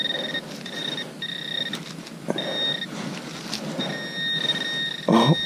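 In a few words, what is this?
metal detector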